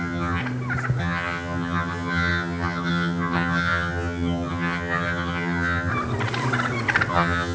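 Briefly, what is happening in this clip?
A flock of wild turkeys calling at close range, toms gobbling among busy, rapid calls, over a steady low hum.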